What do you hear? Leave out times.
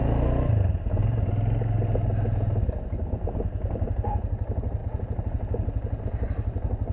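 Suzuki YES 125 motorcycle's single-cylinder four-stroke engine running at low speed as the bike rolls slowly along.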